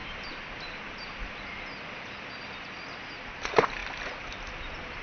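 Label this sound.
splash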